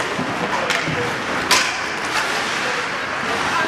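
Ice hockey play: skates scraping on the ice and a few sharp clacks of stick on puck, the loudest a little under two seconds in.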